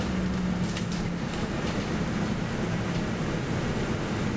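Cabin noise of a 2018 Mercedes-Benz O500LE bus on the move: its OM936LA six-cylinder diesel and ZF EcoLife automatic running steadily under road rumble, with a low hum and a few rattles and clicks.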